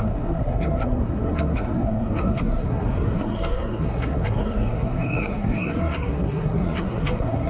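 Birds calling in a string of short, repeated calls, with higher whistling chirps mixed in through the middle. Beneath them runs a steady low rumble with a constant thin hum.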